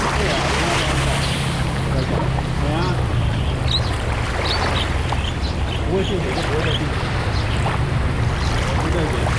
杉福漁港, Liuqiu Township - Small beach
Small beach, Sound of the waves, Diving Exercises
Zoom H2n MS+XY
1 November 2014, 11:43